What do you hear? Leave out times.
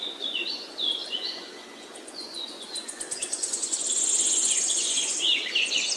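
Birds chirping and trilling in many overlapping high-pitched calls, swelling and fading in several louder stretches over a faint steady background hiss.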